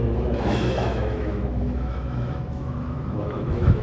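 A breathy, snort-like exhale close to the microphone, about a second in, which the listener takes for a companion's breathing.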